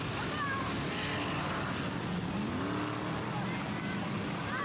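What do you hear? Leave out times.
Several stock-car engines running hard as the cars race around a dirt oval.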